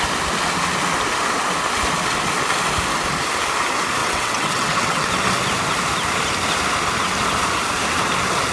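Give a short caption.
Steady outdoor background noise with a low hum that comes and goes, like a distant motor.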